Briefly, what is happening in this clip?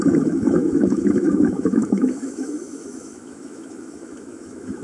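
Scuba diver breathing underwater through a regulator.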